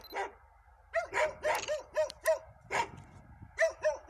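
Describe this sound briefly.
A dog barking over and over in quick runs of yaps, over the low, steady drone of an approaching 2M62U diesel locomotive's two-stroke engines, which grows louder as the freight train comes closer.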